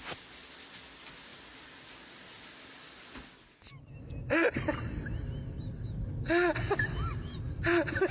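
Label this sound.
dog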